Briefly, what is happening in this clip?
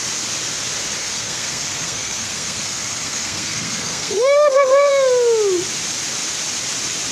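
Heavy rain pouring down in a steady, even hiss.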